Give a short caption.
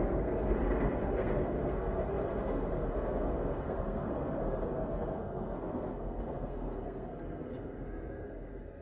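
A train crossing a railway bridge over a river.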